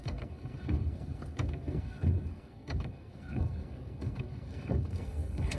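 Car cabin noise while driving slowly over a wet brick street: an uneven low rumble of engine and tyres, with scattered small clicks and knocks.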